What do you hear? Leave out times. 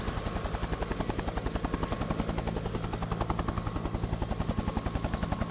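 Helicopter in flight: a steady, rapid rotor chop over an even engine hum, with no change in rhythm.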